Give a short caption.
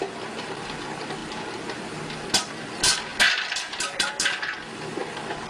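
Popcorn popper with a clear plastic dome popping corn.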